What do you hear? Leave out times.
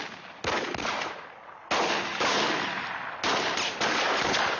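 Gunfire in a shootout: many shots from several guns at irregular spacing, each a sharp crack with a trailing echo.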